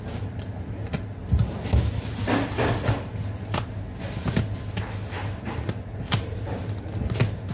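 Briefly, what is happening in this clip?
Foil-wrapped chocolates being picked up and set around the rim of a metal tray: scattered clicks and taps with stretches of rustling, over a steady low hum.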